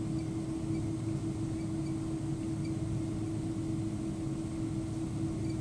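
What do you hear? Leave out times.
Boeing 777-200's jet engines at low taxi power, heard inside the passenger cabin: a steady hum with one constant droning tone, mixed with the rush of the cabin air system.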